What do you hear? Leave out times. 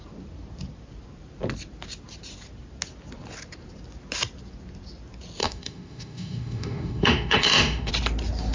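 Small plastic toy parts being handled and clicked together while a thin string is threaded through a hole, giving scattered sharp clicks and taps.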